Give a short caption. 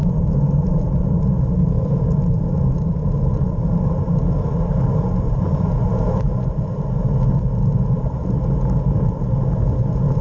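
Wind rushing over the microphone of a camera on a road bike descending at speed: a loud, steady low rumble, with a few faint clicks.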